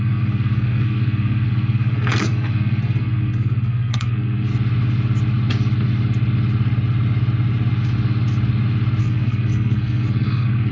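Light clicks and taps of model kit parts being handled and fitted into a frame, the loudest about two and a half seconds in, over a steady low hum.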